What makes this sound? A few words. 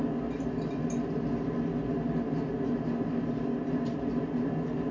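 hum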